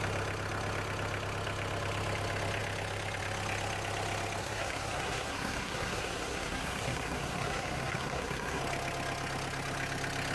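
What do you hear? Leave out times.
Kubota L4240 tractor's four-cylinder diesel engine idling steadily.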